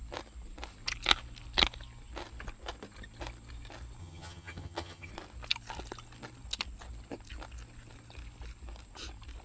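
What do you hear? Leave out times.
Close-up eating: people biting and chewing crunchy raw vegetables and papaya salad.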